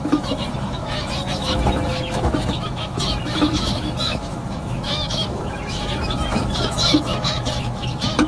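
A colony of zebra finches (white and penguin mutations) calling, many short high-pitched calls, several a second, overlapping.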